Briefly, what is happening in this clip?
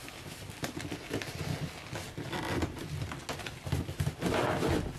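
Irregular scraping, creaking and knocking as gloved hands work a battery's strapped cell pack and its fiberboard liner loose inside the plastic case.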